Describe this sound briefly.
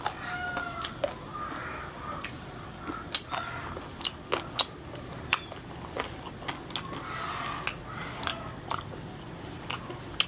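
Close-up eating sounds: wet chewing and sharp lip smacks as sauced grilled chicken wings are eaten by hand, with sucking of sauce off the fingers.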